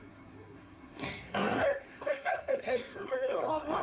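Laughter: a sudden breathy burst about a second in, then high-pitched giggling that rises and falls in pitch.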